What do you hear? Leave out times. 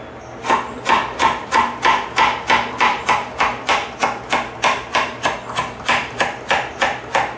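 Kitchen knife chopping pupunha heart of palm on a cutting board.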